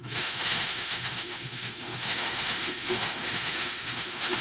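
Steady hiss with a faint low hum underneath, no clear events.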